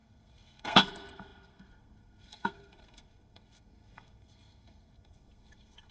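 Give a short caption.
Metal clunks, clicks and rubbing of a cast-aluminium intake manifold being lowered onto a Nissan GT-R engine and worked into place.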